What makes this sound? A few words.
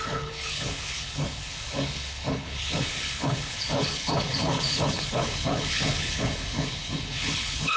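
steam locomotive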